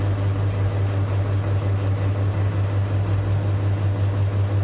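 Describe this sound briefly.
Niga FC05-50 18-inch mini ceiling fan running at steady speed: a strong, steady deep motor hum with the whir of the spinning blades.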